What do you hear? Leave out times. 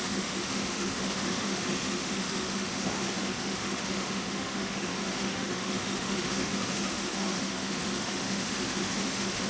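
N scale model trains running on the layout track, a steady small-motor whir with wheel rumble.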